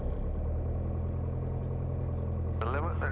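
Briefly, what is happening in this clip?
Piper PA-28 light aircraft's engine running at taxi power, a steady low drone heard from inside the cockpit.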